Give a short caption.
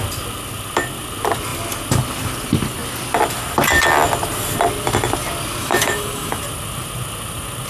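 Scattered light knocks and clicks from handling and moving about inside the RV.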